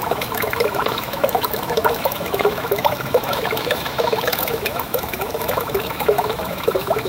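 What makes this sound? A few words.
water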